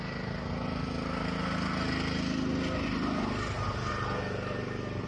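Engine of a passing motor vehicle, running steadily, growing louder to a peak about two and a half seconds in and then fading away.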